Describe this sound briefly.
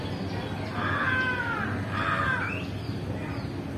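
A crow cawing repeatedly: about seven harsh caws in short groups.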